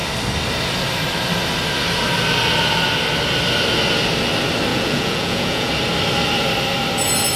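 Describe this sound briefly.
Taiwan Railway EMU900 electric commuter train pulling into the platform.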